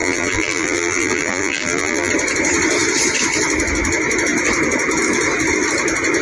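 A screwdriver working a screw into the plastic end plate of a laser toner cartridge: a few sharp small clicks and taps, the loudest about one and a half seconds in, over a steady low background hum.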